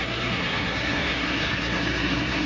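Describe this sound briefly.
Engine of a portable swingblade circular sawmill running steadily.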